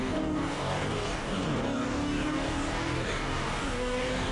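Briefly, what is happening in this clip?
Dodge Challenger SRT's V8 engine heard from inside the cabin, revving and accelerating hard, its pitch climbing and dropping several times as the revs rise and fall.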